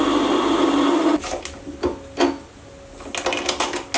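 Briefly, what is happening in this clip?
Small metal lathe turning a steel bar supported on a live center, a carbide tool cutting along it.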